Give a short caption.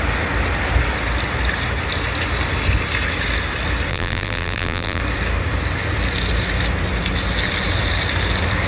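Garden hose nozzle on its mist setting, spraying water in a steady hiss over a low rumble.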